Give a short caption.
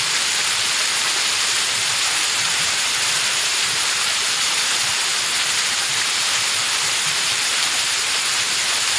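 A thin mountain waterfall splashing down onto rock: a steady, unbroken rush of falling water.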